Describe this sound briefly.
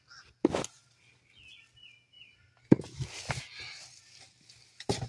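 Hands digging through loose soil in a plastic tote: rustling and scraping, with three sharp knocks.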